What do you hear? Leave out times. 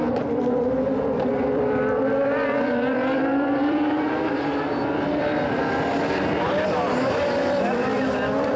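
A pack of dwarf race cars with small motorcycle engines racing on a dirt oval. Several engines sound at once, each rising and falling in pitch as the cars accelerate out of the turns and lift off going in.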